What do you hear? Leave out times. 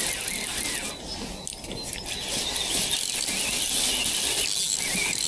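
Fishing reel being wound in while a hooked fish is played, over a steady background hiss.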